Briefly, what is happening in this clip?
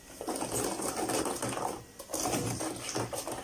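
Metal wire hand whisk beating softened butter into milk in a plastic tub: a fast rattling and clicking of the wires against the tub.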